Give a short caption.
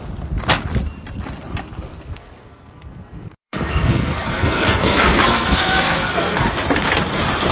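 A couple of hard knocks as an overturned SUV comes to rest.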